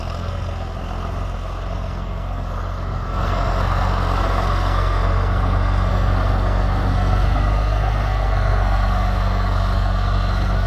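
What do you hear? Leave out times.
John Deere 4440 tractor's turbocharged six-cylinder diesel running as the tractor drives up with its front loader.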